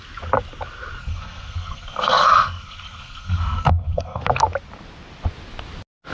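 Water sloshing and sharp knocks as a freshly speared catfish is handled on the spear shaft close against the camera, with a half-second rush of water about two seconds in.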